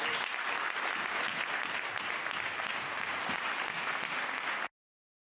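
Audience applauding, many hands clapping together, cut off suddenly near the end.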